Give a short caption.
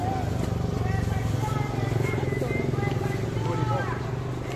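Busy street-market ambience: voices talking and calling in the background over the steady hum of idling motorcycle engines.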